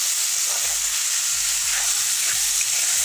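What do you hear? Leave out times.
Chicken and banana flower sizzling in an oiled kadai while a metal spatula stirs and scrapes through them, with scattered clicks of the spatula against the pan over a steady frying hiss.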